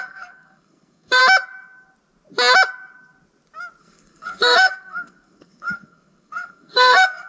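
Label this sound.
goose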